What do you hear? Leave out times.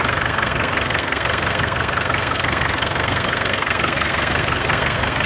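1942 International TD-6 dozer's four-cylinder gas-start diesel engine running steadily in diesel mode, just switched over from gasoline, with an even knock through its firing.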